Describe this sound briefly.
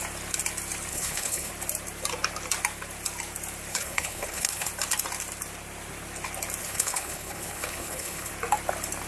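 Gravel and water sloshing in a green plastic gold pan as it is swirled and dipped in a creek, with scattered small splashes and stone clicks over the steady rush of the shallow stream.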